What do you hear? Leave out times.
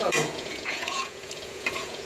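A spatula stirring dal fry in a steel pan, with the lentils sizzling. A few sharp scrapes and clinks of the spatula against the pan come through.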